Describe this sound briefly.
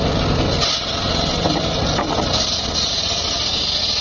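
Homemade circular sawmill ripping a mahogany log into boards: a large spinning blade cutting through the wood over a steadily running engine. The sound changes abruptly several times.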